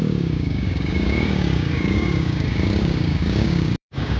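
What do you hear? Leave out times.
Small motorcycle engine running while being ridden, its note rising and falling with the throttle.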